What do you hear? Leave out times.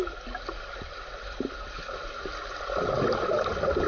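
Swimming-pool water heard through an underwater microphone.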